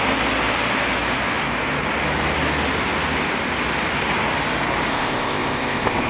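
Steady traffic on a rain-wet city street: the hiss of tyres on wet asphalt, with a low engine hum from passing vehicles.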